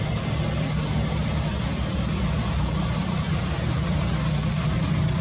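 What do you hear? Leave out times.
Steady outdoor chorus of insects, a continuous high-pitched trill with a faster pulsing note beneath it, over a low steady rumble.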